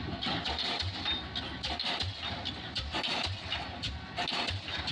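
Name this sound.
pile hammer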